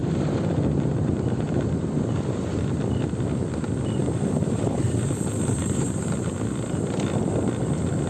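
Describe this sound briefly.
Motorbike traffic on a road: a steady rumble of small motorcycle engines with wind noise on the microphone.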